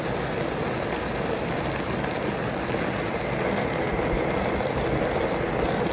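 Raspberries heating in their own juice in a stainless steel pot on a gas stove: a steady hiss with faint fine crackling.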